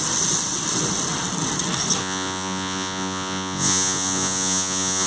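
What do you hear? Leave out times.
Dosa batter sizzling on a hot griddle as it is poured and spread with a spoon.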